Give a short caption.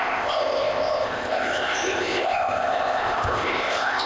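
A basketball bouncing on a hardwood gym floor, under steady overlapping chatter of spectators and players in a large gym.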